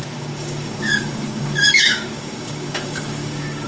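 Metal forks and coins clinking lightly against each other as they are balanced on a glass rim: a soft clink about a second in and a brighter, louder one just before the middle. A faint steady low hum runs underneath.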